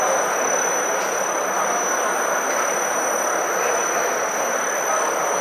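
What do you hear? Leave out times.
Electric floor grinding machine running on a marble floor, polishing the stone with its rotating heads: a steady grinding noise with a steady high whine above it.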